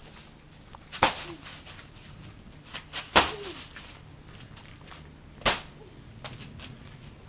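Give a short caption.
Boxing gloves punching a hanging bag.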